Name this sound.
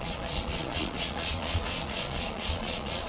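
scrub brush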